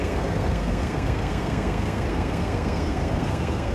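Steady low rumble of city street noise, with road traffic in the distance.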